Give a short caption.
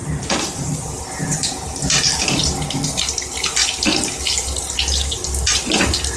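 Mustard seeds, fenugreek and urad dal frying in hot oil in a kadai for a South Indian tempering: a steady sizzle with scattered sharp crackles and pops.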